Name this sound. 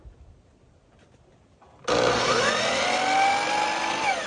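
miter saw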